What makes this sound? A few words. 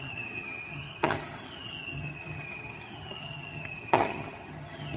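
fireworks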